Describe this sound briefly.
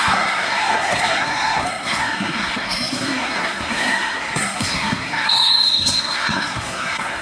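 A basketball bouncing and dribbling on a hardwood gym floor during play, echoing in a large gym, with players' and spectators' voices throughout.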